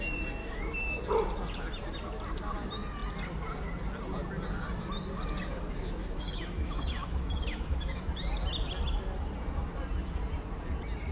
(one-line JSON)
{"title": "Brno, Lužánky - park ambience", "date": "2021-05-26 20:45:00", "description": "20:45 Brno, Lužánky\n(remote microphone: AOM5024/ IQAudio/ RasPi2)", "latitude": "49.20", "longitude": "16.61", "altitude": "213", "timezone": "Europe/Prague"}